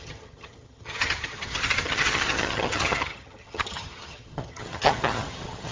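Vertical window blinds being opened with the twist wand: the slats turn with a rapid clattering rattle lasting about two seconds, followed by a few separate clicks.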